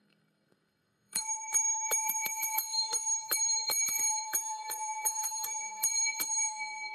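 Chrome desk bell (call bell) struck rapidly by hand, about twenty dings at roughly four a second, starting about a second in. After the last strike its ring fades away.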